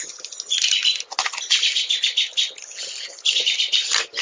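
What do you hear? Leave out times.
Small plastic clicks and rattles as the distributor cap of a Toyota 4A-FE engine is handled and fitted back onto the distributor, with its spark plug wires rustling.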